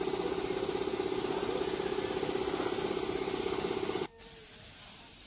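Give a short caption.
A gravity-feed air spray gun hissing as it sprays paint, with a steady machine hum underneath.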